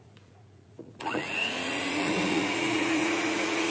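Electric hand mixer switched on about a second in, its motor quickly rising in pitch and then running at a steady, loud whine as its beaters whisk cake batter in a glass bowl.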